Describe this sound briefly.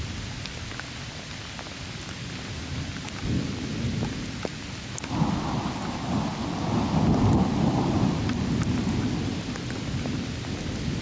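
Thunder rumbling over steady rain.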